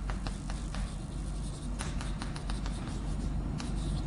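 Chalk writing on a blackboard: a string of short, irregular taps and scratches as the chalk strikes and drags across the board, forming characters.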